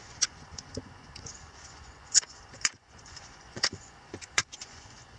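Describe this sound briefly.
Diagonal side cutters working at a small piece of turned wood: faint, scattered sharp clicks of the metal jaws snipping and handling, about half a dozen in all.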